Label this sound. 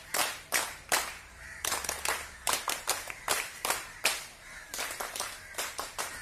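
clapping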